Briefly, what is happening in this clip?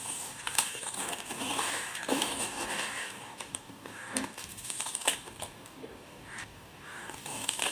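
Hand squeezing and crushing wet para (paradichlorobenzene) crystals in a bowl: a dense, continuous crunching and crackling of the granules grinding against each other.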